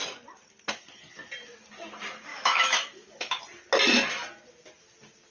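Metal spatula scraping and knocking against an iron frying pan as an omelette is turned and pressed, in a few short bursts: a sharp knock at the start, a click about a second in, then two longer scrapes, the loudest around four seconds in.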